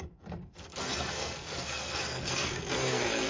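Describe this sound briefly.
A small cordless power driver running in short bursts against the nuts of a car door's window-regulator bracket.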